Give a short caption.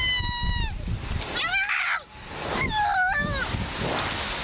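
A girl screaming on a Slingshot reverse-bungee ride: three long, high screams.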